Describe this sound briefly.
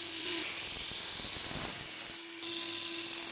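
2x42 belt sander running, its abrasive belt grinding a red G-Carta handle scale against the steel tang with a steady hiss over a low motor hum.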